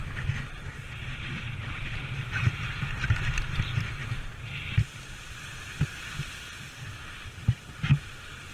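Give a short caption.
Skis scraping and carving over firm snow in a steep descent, the sound swelling with each turn, with wind rushing over the microphone. There are a few sharp knocks.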